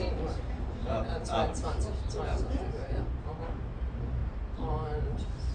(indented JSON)
{
  "title": "Kapellbrücke, Luzern, Schweiz - Kapellbrücke",
  "date": "1998-08-08 12:56:00",
  "description": "Schritte, Holz, Stimmen\nAugust 1998",
  "latitude": "47.05",
  "longitude": "8.31",
  "altitude": "438",
  "timezone": "Europe/Zurich"
}